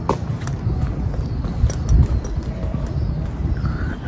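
Footsteps on stone paving, with scattered sharp clicks over a low rumble.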